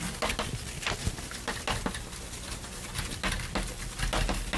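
Chalk tapping and scratching on a blackboard while writing: faint, sharp, irregular taps, about a dozen, against a quiet room.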